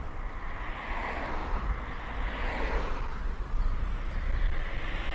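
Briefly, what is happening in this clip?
Wind buffeting the microphone of a camera on a moving bicycle: a heavy steady low rumble.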